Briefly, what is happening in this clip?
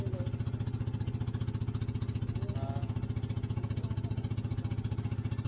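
Motorized outrigger boat's engine running steadily under way, with a fast, even pulsing.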